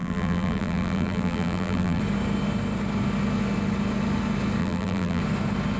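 Helicopter cabin noise: the engine and rotor running with a steady, loud drone and a strong low hum that holds unchanged.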